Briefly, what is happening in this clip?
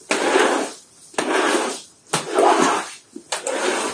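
Floor squeegee pushed in repeated strokes across a wet, rough concrete floor, sweeping the rinse water along.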